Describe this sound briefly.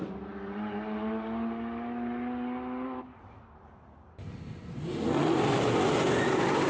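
Race car engines revving hard and accelerating.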